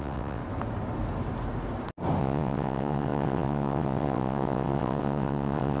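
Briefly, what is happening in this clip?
Steady road and engine noise heard inside a cargo van's cabin at freeway speed.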